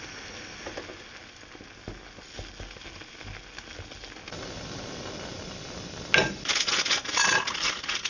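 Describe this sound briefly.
Food sizzling in a frying pan while utensils stir and clink against the pan and dishes.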